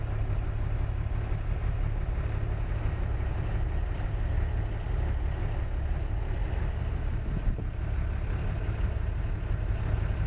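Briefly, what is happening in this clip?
Semi-truck's diesel engine running, a steady low drone heard from inside the cab.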